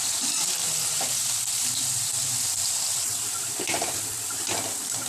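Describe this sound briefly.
Spinach and potato pakoras sizzling steadily as they deep-fry in hot oil in a kadhai, with a few sharp knocks of utensils against the pan.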